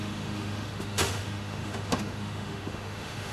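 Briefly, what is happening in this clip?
A steady engine hum with two sharp knocks.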